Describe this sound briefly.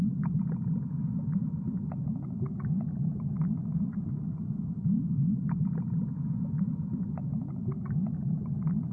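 Low, steady underwater rumble of a fish tank, with bubbling and many small clicks and pops.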